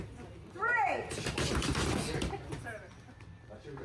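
Several pairs of boxing gloves striking focus mitts at once, a quick burst of overlapping smacks about a second in that dies away after a second or so, as the class throws jab-cross-hook combinations.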